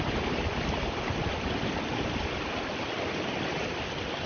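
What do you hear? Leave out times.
Ocean surf breaking and washing over shoreline rocks.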